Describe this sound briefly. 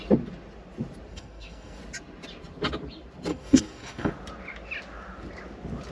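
Scattered light clicks and knocks of pliers and wiring being handled as gel-filled push connectors are squeezed shut on the wires.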